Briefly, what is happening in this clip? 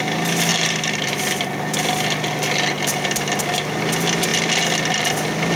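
Forge blower running, feeding air into a burning forge fire.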